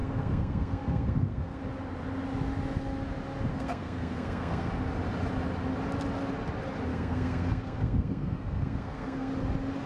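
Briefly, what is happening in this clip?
Demolition excavator's diesel engine running steadily, a constant hum with a few sharp knocks through it.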